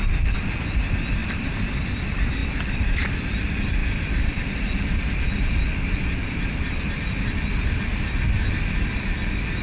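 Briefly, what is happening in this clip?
Night insects such as crickets trilling steadily in chorus: a high, fast-pulsing trill over a lower continuous buzz.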